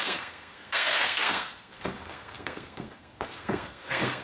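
Velcro straps on wrist weights and a weighted vest being ripped open: a tearing rip at the start and a longer one about a second in, followed by quieter fabric rustling and small knocks.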